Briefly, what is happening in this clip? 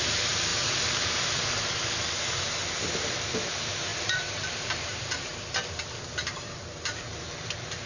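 Gopchang stir-fry sizzling on a hot griddle while spatulas clack and scrape in quick, uneven strikes.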